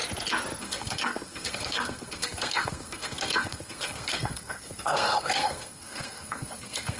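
20-ton hydraulic shop press working under load, giving irregular sharp clicks and knocks about two or three a second as it forces a freezer-shrunk steel sleeve into a tight press fit. The fit is stiffening, with the press close to its limit.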